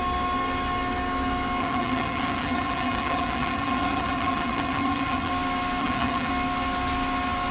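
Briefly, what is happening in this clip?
Ingersoll Rand SSR-EPE50 50 hp air-cooled rotary screw air compressor running steadily, a constant machine whine of several tones over a broad rush of noise.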